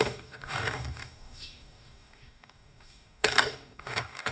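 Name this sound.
toy car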